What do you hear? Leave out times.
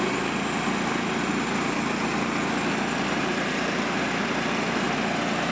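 Woodland Mills band sawmill's gas engine running steadily under load as the band blade saws lengthwise through a log.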